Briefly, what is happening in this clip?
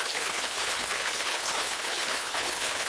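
Heavy rain falling steadily, an even hiss with scattered sharper drop hits.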